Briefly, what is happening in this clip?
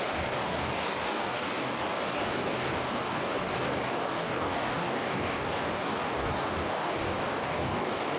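Shallow rocky stream rushing over stones in riffles.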